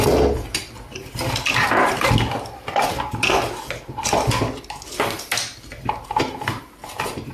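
Irregular clicks and clattering as a computer power supply is pulled apart by hand, its circuit board, heatsinks and wire bundles knocking against the metal case. The loudest knock comes just under half a second in.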